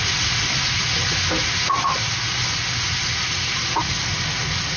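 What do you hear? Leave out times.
Pork, onion and yellow bell pepper sizzling in hot oil in a wok: a steady frying hiss. A few short sharp clicks stand out.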